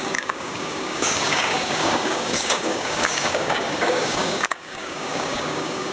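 Automatic chocolate snack-pack cup-filling and packing machine running: a busy, steady clatter of clicks and knocks, with short hisses every second or two.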